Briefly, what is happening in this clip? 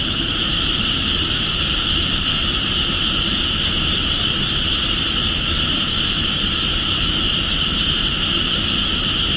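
A dense, steady night chorus of frogs from rice paddies, with a thin high-pitched tone above it that shifts a few times.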